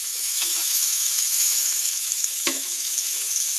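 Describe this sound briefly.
Marinated sardines sizzling in coconut oil on a cast-iron tawa, a steady hiss with frequent short clicks and taps of metal utensils against the griddle as more fish are laid on.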